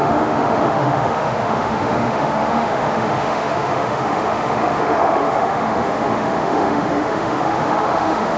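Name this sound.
ambient drone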